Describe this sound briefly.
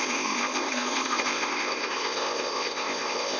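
Countertop electric blender grinding red chillies, shallots, garlic and turmeric with water into a wet paste.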